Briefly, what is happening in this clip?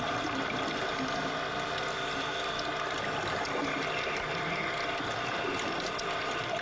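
Underwater sound of scuba divers breathing through regulators.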